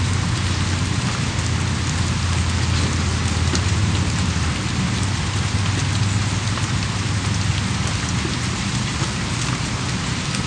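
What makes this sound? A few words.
rain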